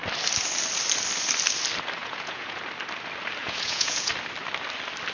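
Steady rain falling, an even hiss with scattered close drops ticking, swelling twice: near the start and again about four seconds in.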